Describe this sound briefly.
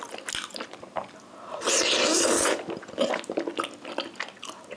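Close-up eating sounds of rabokki (tteokbokki and ramen noodles in red sauce).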